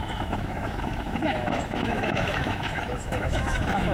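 Football match on a dirt pitch: players' footfalls and the ball being kicked, with a few sharp knocks a little past the middle, over distant players' shouts.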